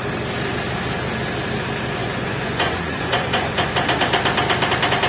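Crane engine running with a steady low hum; about halfway through, a fast, even rattle of about seven clicks a second joins it.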